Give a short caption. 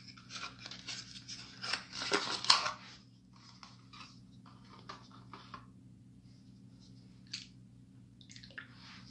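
Cardboard box of Irish Spring Moisture Blast bar soap being torn open by hand.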